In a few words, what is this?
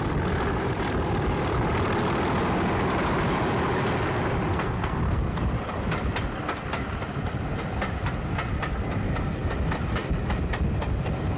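diesel locomotive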